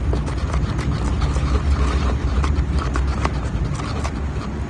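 A stir stick swirls epoxy resin mixed with chopped glass fibres in a plastic mixing cup, making light, irregular clicks and scrapes against the cup, over a low steady hum.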